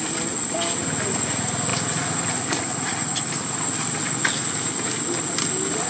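Outdoor ambience with faint background voices and scattered light taps and rustles, like footsteps on dry leaves and dirt, over a steady high-pitched whine.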